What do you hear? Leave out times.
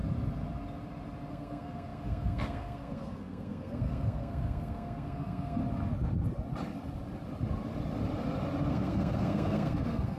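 Side-loading garbage truck at work: its diesel engine runs and revs with a whine that holds, dips and rises again as it lifts and empties wheelie bins.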